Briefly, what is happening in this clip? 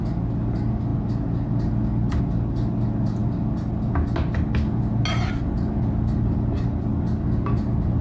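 A serving spoon scraping and tapping now and then against a frying pan as thick barbecue sauce is spooned out, with a few faint clicks spread through, over a steady low hum.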